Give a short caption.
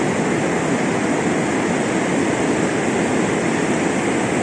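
Steady rush of river water tumbling over rocks in small rapids, an even, unbroken noise.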